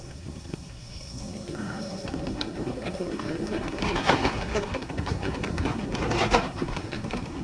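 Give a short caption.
Electric mobility scooter running over bumpy grass.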